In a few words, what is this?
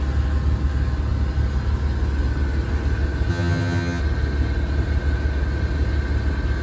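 engine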